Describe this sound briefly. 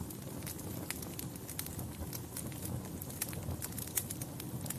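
Wood fire crackling in a fireplace: a steady low sound of burning, with sharp pops and snaps at irregular intervals.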